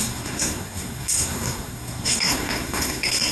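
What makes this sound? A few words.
lamp harp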